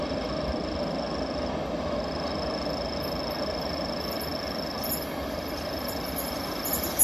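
An approaching train heard from trackside: a low steady rumble, with a thin high steady tone that breaks off a few times and a short sharp knock near the end.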